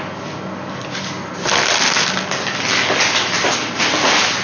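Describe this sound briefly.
Crinkling and rustling of a bag or packaging being handled.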